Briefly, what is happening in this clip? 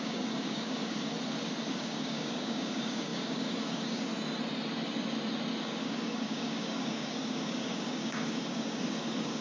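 Steady hum of running shop equipment with a few sharp clicks.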